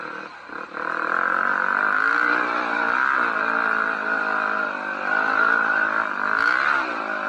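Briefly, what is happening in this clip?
Enduro motorcycle engine being ridden, revving up and down as the throttle is worked, with a few sharp knocks along the way.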